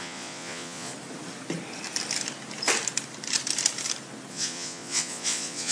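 Paper rustling and crinkling as a paper check and banknotes are picked up and handled: a run of short, crisp rustles starting about two seconds in.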